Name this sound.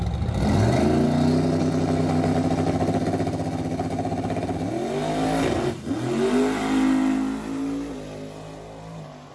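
car engine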